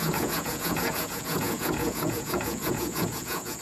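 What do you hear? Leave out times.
Rapid rasping strokes of a hand tool working wood.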